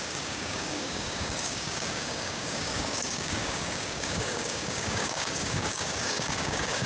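Footsteps crunching through deep snow on improvised snowshoes made of alder sticks and spruce boughs, in a slow walking rhythm that grows louder as the walker comes closer.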